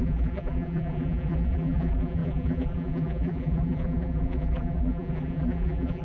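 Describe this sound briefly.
City bus driving, heard from on board: a steady low drive and road rumble with small rattles and knocks.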